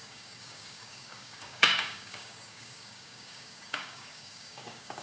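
Kitchenware handled on a hard tabletop: one sharp knock about one and a half seconds in, a fainter click a couple of seconds later, and a few light taps near the end.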